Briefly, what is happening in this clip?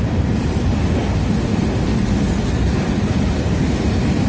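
Freight train of loaded two-deck car-carrier wagons rolling past at a steady speed: a steady low rumble of wheels on rail.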